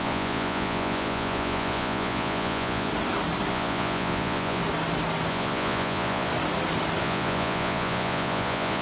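Steady running noise of an automatic facial-tissue bag-packaging line and its conveyors, with a faint regular pulse a little faster than once a second. A low steady hum comes in about three seconds in and fades near the end.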